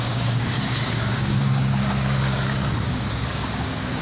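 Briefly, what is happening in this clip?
Small propeller airplane's engines running at takeoff power.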